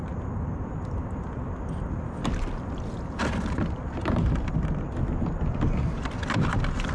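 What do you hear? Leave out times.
Water splashing and clattering knocks over a low steady hum and rumble, in two busy stretches.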